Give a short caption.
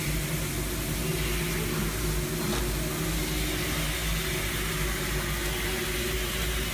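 Gas-heated continuous frying machine running, a steady mechanical hum and whirr from its drive and burner equipment.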